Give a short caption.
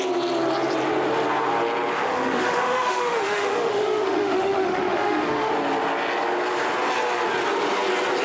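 Several late model stock cars' V8 engines running on the track, overlapping, their pitch rising and falling as they rev and pass by.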